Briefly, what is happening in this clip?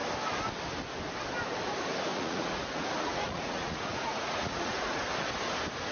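Steady wash of ocean surf on a beach, with wind buffeting the microphone. Faint distant voices come through now and then.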